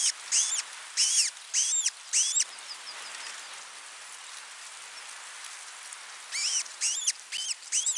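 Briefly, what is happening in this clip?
Osprey calling.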